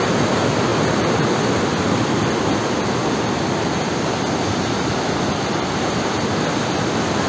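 Strong-flowing waterfall: a steady, even rush of water.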